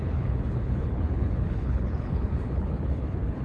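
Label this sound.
traffic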